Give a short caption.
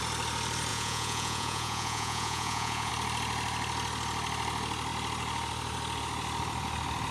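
Eicher tractor's diesel engine running steadily as the tractor churns through deep, waterlogged paddy-field mud with a rotavator on the back.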